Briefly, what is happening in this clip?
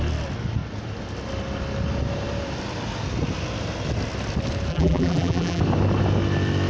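Vehicle riding through city traffic: steady engine and road noise with some wind.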